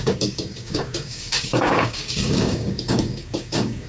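Soft taps and small clicks of a stick tapping a metal chain down into wet acrylic pouring paint, one louder knock about one and a half seconds in.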